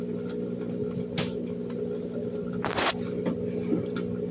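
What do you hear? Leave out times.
PetSafe Drinkwell 2-gallon pet water fountain running: water trickling from the spout into the bowl over a steady pump hum.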